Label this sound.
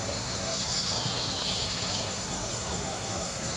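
bird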